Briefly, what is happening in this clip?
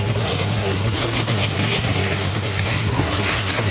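GE diesel-electric locomotives lead an intermodal freight train working upgrade, their engines' low drone growing steadily louder as the lead unit draws close and passes.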